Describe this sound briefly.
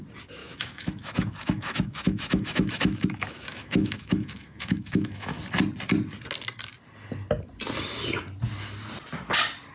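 Serrated knife sawing through crunchy cookies, with faint repeated scrapes and crackles as the blade works back and forth and rubs the cardboard box.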